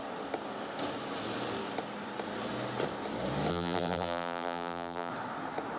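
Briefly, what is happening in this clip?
Street traffic noise, with a car driving past close by.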